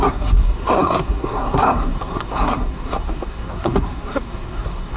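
Irregular scraping, rustling and light clicks of hands working a dash cam's power cable into place along the car's interior, with two low thumps at the start and a sharp click about four seconds in.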